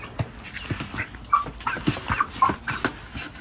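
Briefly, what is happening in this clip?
Young Buff Orpington chickens, about two months old, giving short high peeps and trills up close, among a scatter of sharp taps and knocks.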